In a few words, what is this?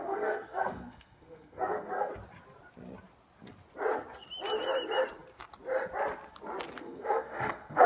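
dog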